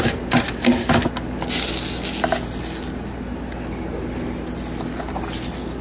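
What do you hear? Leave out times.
Clicks, knocks and clatter of a drip coffee maker being set up: a plastic scoop and lid handled over the paper filter.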